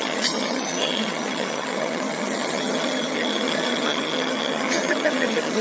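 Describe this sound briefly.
Humsafar Express passenger coaches rolling slowly past on the rails as the train pulls out, giving a steady rumble of wheels on track.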